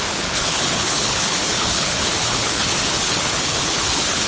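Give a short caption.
Nabegataki waterfall's thin curtain of water falling onto rocks and a shallow pool: a steady rush of falling, splashing water with a bright hiss.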